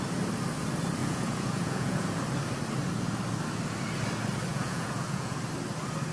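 Steady outdoor background noise: a low rumble with hiss above it, even throughout, with no distinct events.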